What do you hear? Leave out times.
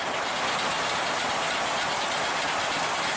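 Steam-powered sawmill running: a loud, steady machinery noise that carries on without a break.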